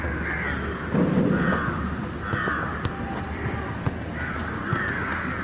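Crows cawing over and over, harsh calls about once a second, with a couple of sharp knocks of a football being kicked.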